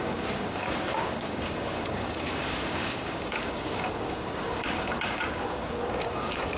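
Scattered metallic clicks and clinks of a socket wrench on a 10 mm extended socket as a glow plug is unscrewed from a Range Rover Evoque's 2.2 diesel engine. The clicks come singly and in small quick clusters, the sharpest about a second in.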